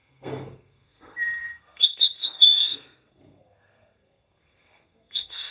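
Indian ringneck parakeet whistling: short, high whistles, with the loudest run of several quick notes about one and a half seconds in and another brief whistle near the end.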